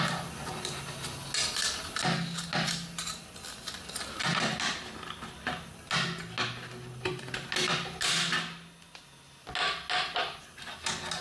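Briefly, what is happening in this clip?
Beyblade parts and their packaging being taken out of a box by hand: irregular clicks and clatter with bits of rustling.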